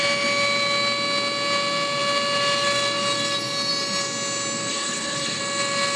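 Ozito rotary tool with a 2 mm drill bit running at a steady speed, a faint even whine, while its bit drills a small hole in a bottom-bracket cup.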